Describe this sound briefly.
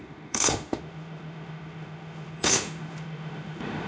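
Electric angle grinder with a sanding disc working rusty plow steel. Its motor pitch repeatedly drops and recovers as the disc is pressed into the metal and eased off.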